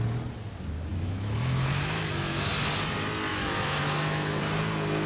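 Mercedes G63 AMG 6x6's twin-turbo V8 revving under load as it drives through loose beach sand. The engine note dips, climbs about half a second in, and holds high.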